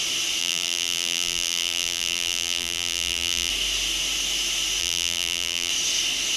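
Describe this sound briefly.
Hot air rework station blowing a steady hiss of air at about 380 °C onto a chip, melting its solder so the chip can be lifted off the board.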